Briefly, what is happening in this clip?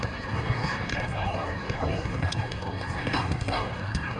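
Indistinct voices of players and people around them at a beach volleyball game, with short sharp smacks from time to time, typical of hands hitting the volleyball, over steady outdoor background noise.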